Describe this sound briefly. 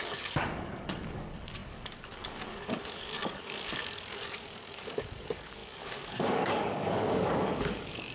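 A BMX bike on concrete.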